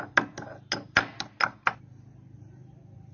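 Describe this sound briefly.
Stone pestle pounding chillies, greens and garlic in a black stone mortar.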